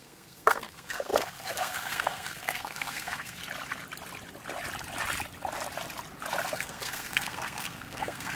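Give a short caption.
Shallow muddy water sloshing and splashing as people wade barefoot and grope through it with their hands, with irregular small splashes and a few louder ones.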